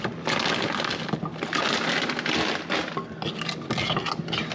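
Meatballs tumbling out of a plastic bag into a pot of sauce: irregular knocks and clinks against the pot and each other, with the bag crinkling, then a hand shifting them about in the pot.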